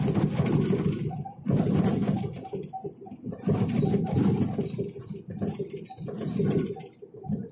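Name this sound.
vehicle interior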